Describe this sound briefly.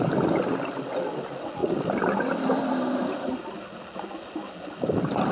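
Scuba diver breathing through a regulator.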